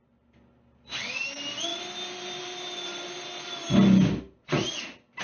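DeWalt 20V MAX cordless drill driving a drywall screw through a shower-rod bracket into a wall stud: the motor spins up about a second in and runs steadily for about three seconds, loading down near the end as the screw tightens, then two short trigger pulses snug it home.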